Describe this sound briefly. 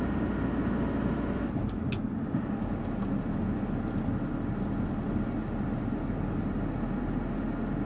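Steady engine and tyre-on-asphalt noise heard from inside a moving car, over a low engine hum.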